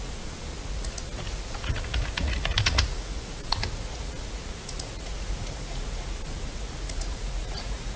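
Typing on a computer keyboard: a quick run of keystrokes about one and a half seconds in, with a few separate clicks before and after.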